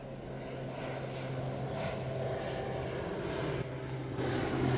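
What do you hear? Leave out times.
Crop-duster airplane flying low overhead, its engine and propeller drone growing louder as it approaches.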